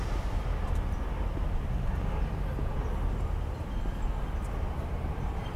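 Outdoor background noise: a steady low rumble under a constant hiss, with a few faint ticks.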